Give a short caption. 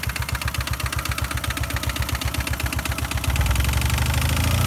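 Turbocharged 500 cc Lombardini diesel engine in a converted Honda CB500 motorcycle idling with a steady, even beat.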